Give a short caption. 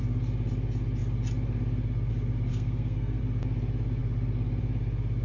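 A steady low hum, with faint snips of scissors cutting hair.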